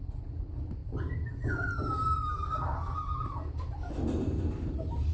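Small dog whining: one long, high whine about a second in that slides down in pitch and then holds for a couple of seconds, with another falling whine starting near the end.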